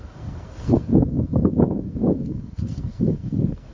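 A run of irregular soft knocks and rustles close to the microphone, as of clothing and gear shifting against the hide netting.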